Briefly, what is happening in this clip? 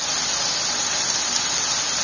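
Beef burger patties sizzling on a hot ridged grill pan just after being flipped, a steady hiss of frying fat and steam.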